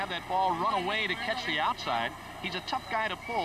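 Speech at a lower level than the hosts' talk, most likely the play-by-play commentary of the old baseball TV broadcast playing under them.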